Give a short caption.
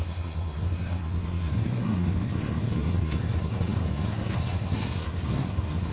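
Komatsu D31P bulldozer's diesel engine running steadily as it pushes, its pitch rising and easing back a couple of times as it revs.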